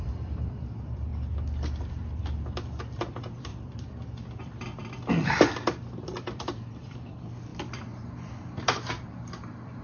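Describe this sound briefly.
Small clicks and snaps of hand wire-crimping pliers and wire being handled as insulated terminals are crimped onto green ground wire.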